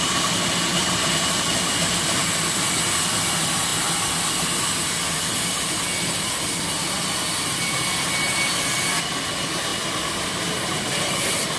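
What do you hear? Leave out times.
Belt-driven sawmill saws running steadily with a loud, hissing machine whir.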